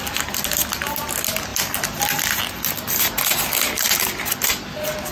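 Sheets of bouquet wrapping paper crinkling and rustling in the hands as they are folded and tucked around a bouquet's stems: a run of irregular small crackles, a little louder just past the middle.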